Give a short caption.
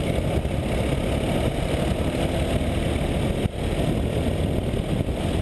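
Go-kart engine running hard through a lap, heard from a camera mounted on the kart itself, its pitch shifting a little as the kart slows for corners and speeds up again.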